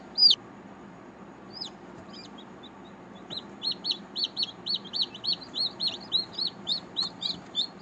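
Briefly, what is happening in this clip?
Newly hatched chicken chick peeping.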